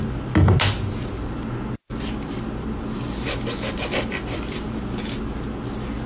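A couple of short knocks in the first second, then a serrated knife sawing through a fresh lime held in a gloved hand, faint rasping strokes with light ticks.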